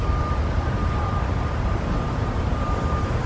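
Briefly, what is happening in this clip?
Steady low outdoor rumble with a thin high-pitched tone that cuts in and out.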